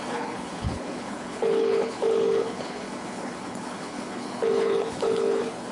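Telephone ringback tone through a small mobile phone's speaker: two double rings, each a pair of short burrs with the pairs about three seconds apart, the line ringing and not yet answered. A brief low thump about half a second in.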